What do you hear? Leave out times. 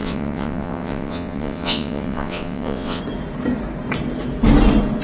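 Close-miked eating sounds.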